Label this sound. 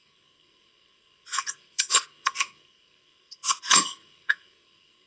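clicking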